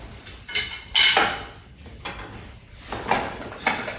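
Straps and buckles of a patient-lift sling being handled and fitted: a few short rustles and clacks, the loudest a little over a second in.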